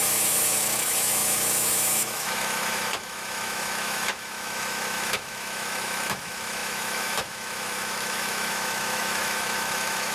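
Plasma cutter hissing as it cuts through a steel U-bolt, stopping about two seconds in. Then a hammer strikes the cut bolt five times, about once a second, over a steady machine hum.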